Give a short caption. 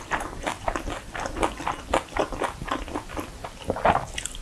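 Close-miked eating of jajangmyeon (black bean noodles): steady wet chewing and mouth clicks.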